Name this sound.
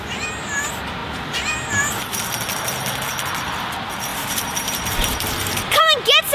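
cat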